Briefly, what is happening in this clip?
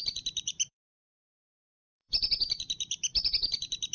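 Whistling duck (belibis) calling.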